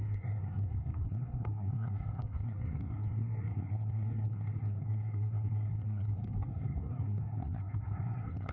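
Juiced RipCurrent S electric bike's hub motor running steadily under power, its hum and whine carried straight to the camera through a rigid aluminium handlebar mount, over tyre noise on a gravel path. A few sharp clicks about 1.5, 6.5 and 8.5 seconds in.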